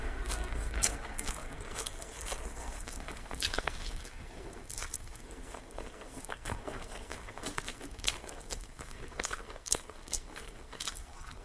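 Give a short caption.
A person chewing mouthfuls of rice and curry close to the microphone, with many quick mouth clicks.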